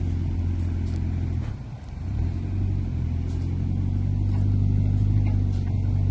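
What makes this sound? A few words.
engine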